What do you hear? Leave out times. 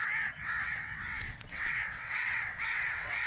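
House crows cawing nonstop.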